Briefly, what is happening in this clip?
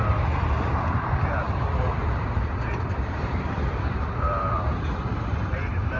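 Doublestack intermodal freight cars rolling past on the rails, a steady rumble of wheels and trucks.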